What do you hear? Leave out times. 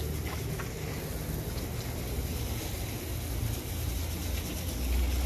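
Steady rush of water spraying from a hose onto outdoor floor tiles, with a few brief knocks along the way.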